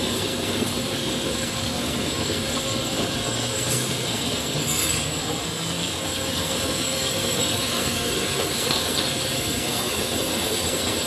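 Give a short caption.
Manesty Novapress rotary tablet press running: a steady mechanical noise with a constant high whine.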